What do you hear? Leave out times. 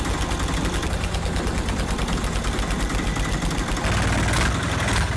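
Diesel tractor engine sound, chugging fast and hard as if pulling under load.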